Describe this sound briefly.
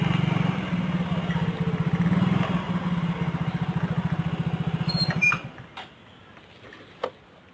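Yamaha motorcycle engine running steadily while riding.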